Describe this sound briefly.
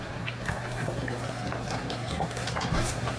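Two small dogs eating from bowls: scattered chewing, smacking and soft clicks as they pick at their food.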